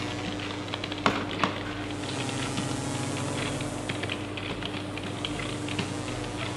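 Typing on computer keyboards: a steady patter of key clicks, with two louder clacks about a second and a half and one and a half seconds in, over a steady low hum.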